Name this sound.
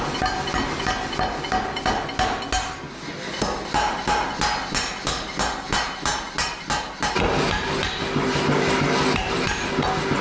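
power hammer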